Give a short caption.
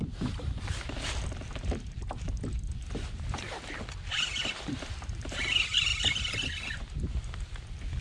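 Wind buffeting the microphone under small handling clicks.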